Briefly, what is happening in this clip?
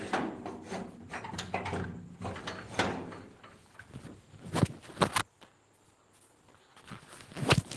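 Irregular knocks, bumps and scrapes, like things being handled and knocked together.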